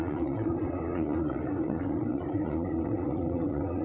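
Steady engine and road noise heard inside a manual car's cabin: an even low hum with a faint steady tone above it.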